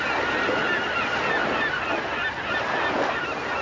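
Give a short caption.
A large flock of birds calling, many short overlapping calls, over a steady wash of surf.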